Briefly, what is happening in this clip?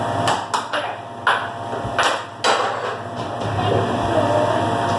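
Air hockey puck clacking off the players' mallets and the table rails in a fast rally.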